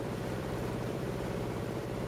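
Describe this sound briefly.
Motorboat engine running steadily, heard from on board, with water churning in the wake.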